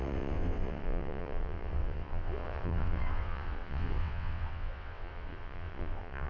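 Sea water rushing and splashing along a sailing yacht's hull as it moves under sail, with wind buffeting the microphone in a heavy low rumble.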